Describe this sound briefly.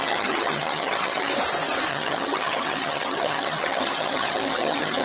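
A small, shallow woodland brook running steadily over moss-covered stones and boulders: a continuous rush and trickle of water.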